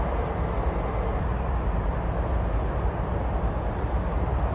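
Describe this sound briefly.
Diesel trains running on the track: a steady rumble of engines and wheels throughout.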